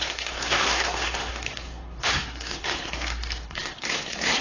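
Plastic packet of fish cakes crinkling and rustling as it is handled and slit open with a kitchen knife, with one sharp tap a little over two seconds in.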